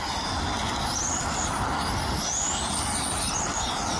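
Radio-controlled XRAY touring cars racing: a high-pitched whine rises and falls several times as the cars speed up and slow down through the corners, over a steady low rumble.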